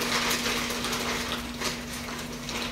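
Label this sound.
handling noise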